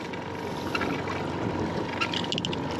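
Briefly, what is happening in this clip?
Irregular knocks and clicks of a fish and fishing gear being handled on a fibreglass boat deck and fish-box hatch, over a steady hiss of wind and water around the boat, with a faint steady hum throughout.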